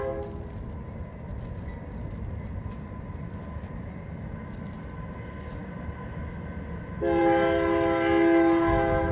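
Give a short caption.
Train horn sounding four blasts of one chord, long, long, short, long: the pattern of the grade-crossing signal. A train rumbles steadily beneath the blasts.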